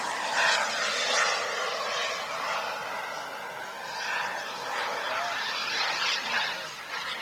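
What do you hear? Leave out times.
The 14 kg-thrust Kingtech turbine of a radio-controlled Predator jet running at speed as the model flies past overhead. Its whine and jet rush swell and fade with a sweeping, phasing sound.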